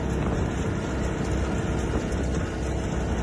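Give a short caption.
Tractor-mounted snowblower running and throwing snow out of its chute, a loud, steady rumble of engine and rushing snow.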